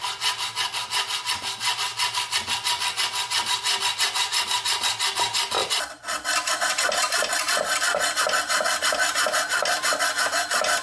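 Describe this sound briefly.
Junior hacksaw cutting through the aluminum stiffener rib of a Devol radiator guard bracket held in a bench vise, with quick back-and-forth strokes.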